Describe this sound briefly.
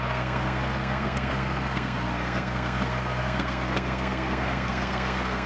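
Heavy diesel engines of a ten-wheel dump truck and a tracked excavator running steadily under load.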